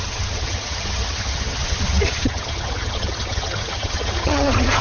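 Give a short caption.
Spring water gushing from a pipe spout into a shallow pool and running off as a small stream: a steady splashing rush of water.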